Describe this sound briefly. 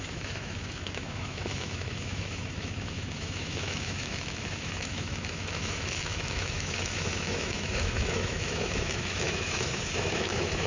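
Fish sizzling as they grill on a hot stone slab over a wood fire, with occasional sharp crackles and pops.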